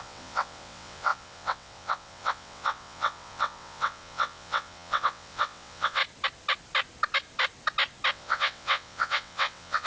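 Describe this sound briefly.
Red-legged partridge calling.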